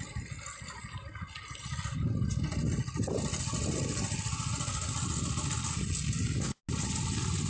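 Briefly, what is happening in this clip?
Running engine and wind noise of a moving vehicle, recorded on board.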